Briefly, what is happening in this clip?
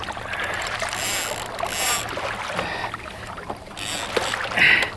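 Water washing against a fishing kayak's hull as it is towed along, with scattered knocks and rubs of gear on the boat.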